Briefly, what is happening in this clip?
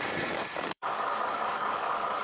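Steady hum of a stationary electric passenger train's onboard equipment at a station platform, with a held tone and a few light clicks.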